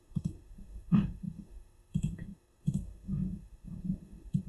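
Several faint computer mouse clicks spread across a near-silent stretch of room tone.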